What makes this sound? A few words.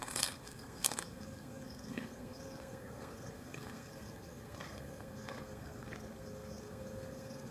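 eating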